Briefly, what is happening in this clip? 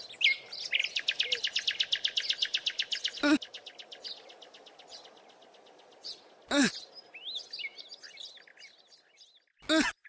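Birds calling, with fast rattling trills and a few sharp calls that sweep downward in pitch.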